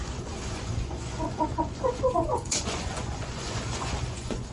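Chicken clucking: a quick run of about seven short clucks in the middle, followed by a single sharp click.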